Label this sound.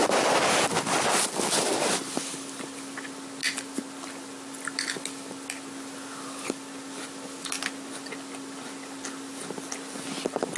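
chewing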